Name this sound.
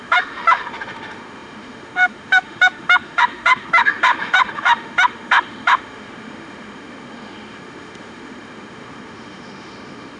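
turkey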